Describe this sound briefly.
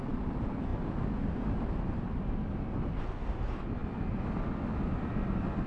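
Heavy wind rush on the microphone at high speed over a 2019 Yamaha MT-07's parallel-twin engine held hard on the throttle in a top-speed run.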